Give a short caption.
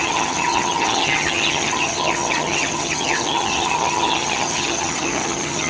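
Natural ambience of birds and insects.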